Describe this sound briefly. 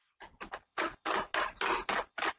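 Quick, irregular plastic clicks and knocks as the black nuts are unscrewed by hand from the mount of a child's tricycle's green plastic seat and handled.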